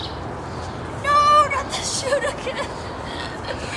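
A person gives a short, loud, high-pitched squeal about a second in, holding the pitch and then dropping it. A few brief, quieter vocal sounds follow, over steady outdoor background noise.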